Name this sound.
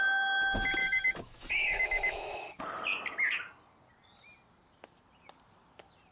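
car door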